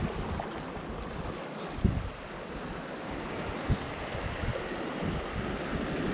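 Sea surf washing over a rocky shoreline, building toward the end, with wind rumbling on the microphone and a couple of low thumps.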